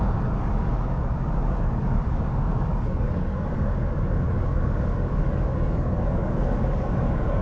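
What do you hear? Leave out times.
Steady in-cabin noise of a 2001 Cadillac DeVille cruising at about 68 mph: even road and wind noise with a deep rumble, and its Northstar V8 turning about 1,900 rpm. The engine is running hot with a blown head gasket.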